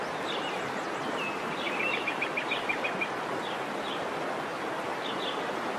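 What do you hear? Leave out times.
Many small birds chirping and trilling over a steady rushing background noise.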